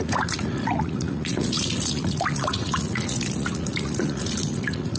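Muddy water in a plastic tub dripping and splashing in small plops as a hand swishes a toy hammer through it to wash it.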